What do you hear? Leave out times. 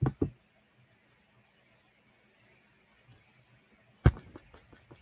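A handful of scattered short knocks.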